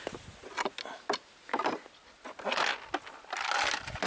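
Fishing gear being handled in a plastic sled: a string of short knocks and clatters, with a longer rattle about three and a half seconds in.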